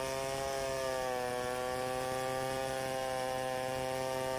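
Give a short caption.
Stihl 070 two-stroke chainsaw at full throttle ripping a log lengthwise in freehand milling.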